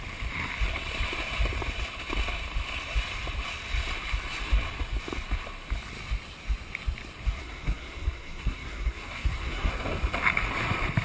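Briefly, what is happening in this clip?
A snowboard sliding and carving over packed snow, heard from a chest-mounted camera: a steady scraping rush with frequent small knocks from board chatter, mixed with wind on the microphone.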